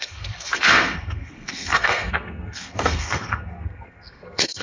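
Rustling and handling noises close to the microphone, brushing several times, with a sharp click about four and a half seconds in.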